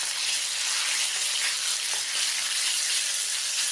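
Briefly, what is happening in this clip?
Raw chicken pieces sizzling in hot oil in a non-stick electric wok, a steady frying hiss, stirred with a wooden spoon that gives a few faint clicks.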